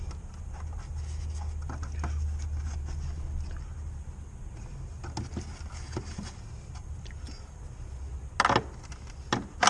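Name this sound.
socket wrench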